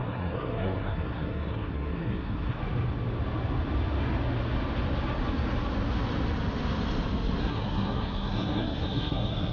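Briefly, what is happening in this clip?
Jet airliners on final approach passing low overhead: a steady engine roar with a high whine that slowly falls in pitch.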